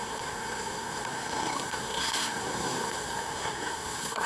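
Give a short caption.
Domestic cat purring, with a few short sharp clicks over it.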